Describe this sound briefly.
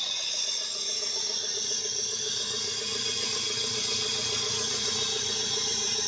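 Toyota Land Cruiser engine running steadily at idle under the open bonnet.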